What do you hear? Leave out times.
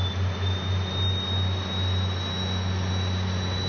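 A Piper Meridian's PT6A turboprop engine starting up. A whine rises steadily as the turbine spools up and keeps climbing as the propeller comes up to speed, over a steady low drone.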